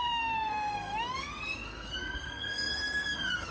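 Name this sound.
police siren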